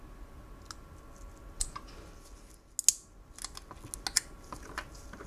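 Irregular small clicks and snips of side cutters and fingers working the heat-shrink wrap off an 18650 lithium battery, the sharpest snip about three seconds in.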